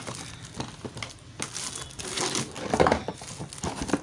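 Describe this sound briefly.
Plastic wrapping crinkling and rustling as a hair dryer and its plastic comb attachments are unpacked and handled. A few separate sharp clicks come first.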